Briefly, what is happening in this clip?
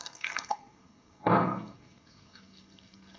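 Thick chickpea-flour batter being stirred with a spoon in a bowl.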